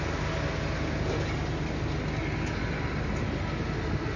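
An engine running steadily at idle: a low, even drone made of several deep tones, with no change in speed.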